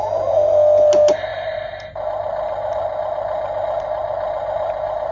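Small electric motor of a toy RC rear-loader garbage truck whining steadily as the rear lifter raises a toy trash bin to tip it into the hopper. It gets louder with two sharp clicks about a second in, cuts out briefly near two seconds, then carries on.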